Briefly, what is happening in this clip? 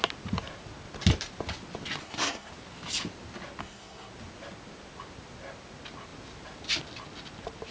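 Kittens moving about at play: irregular light clicks, taps and scratchy rustles.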